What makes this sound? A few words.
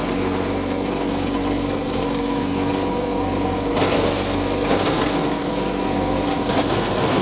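outboard motor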